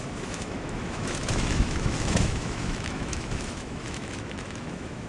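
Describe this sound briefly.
Gusty storm wind buffeting a Eurohike Bowland 2 tent, heard from inside.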